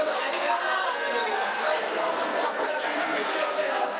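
Many people talking at once: the steady, overlapping chatter of buyers and sellers in a crowded covered fish market, echoing a little in the hall.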